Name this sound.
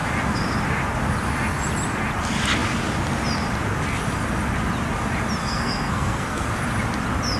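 duck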